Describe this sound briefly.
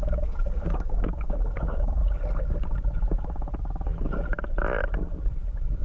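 Underwater sound picked up by an action camera in its housing.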